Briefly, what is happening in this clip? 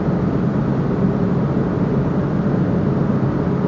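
Steady machinery drone of a ship's engine room, low and even, with the main engine running under load, its shaft turning at about 86 rpm and delivering some 4,500 kW.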